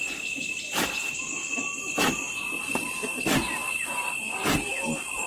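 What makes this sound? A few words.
chopping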